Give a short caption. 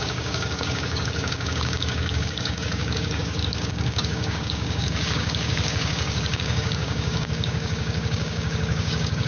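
Small spiced fish sizzling and crackling as they deep-fry in hot oil in a wok.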